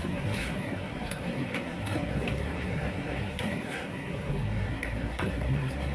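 Metal spoon clicking and scraping against a plastic takeaway box while scooping rice and roast duck: scattered sharp clicks, the loudest about five seconds in.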